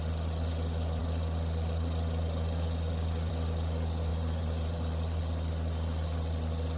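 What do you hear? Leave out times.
Excavator-mounted PD300 hydraulic rock drill working from an XCMG excavator, with the machine running at a steady load. It makes a constant, heavy, low drone that does not change in level.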